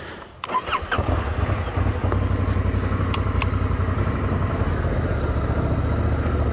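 Honda Africa Twin's parallel-twin engine starting about half a second in, then running steadily at idle.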